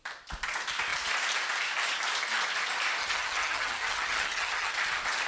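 Audience applauding, starting a moment in and quickly building to steady clapping.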